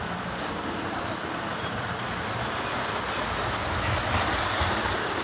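Lionel O-scale freight train, freight cars and caboose rolling over FasTrack: a steady rolling rumble of wheels on track, a little louder about four and a half seconds in.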